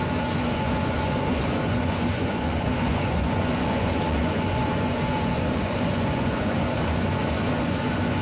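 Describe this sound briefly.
Steady interior noise of a coach bus cruising at highway speed: engine drone and tyre noise on a wet road, with a few faint steady whining tones.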